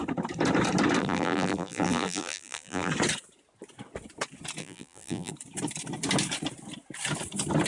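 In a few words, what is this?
toy car wheels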